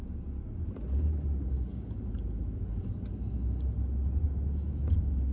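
Steady low rumble of a car heard from inside the cabin while driving, with a few faint ticks.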